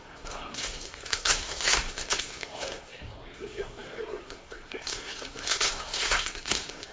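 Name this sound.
card packs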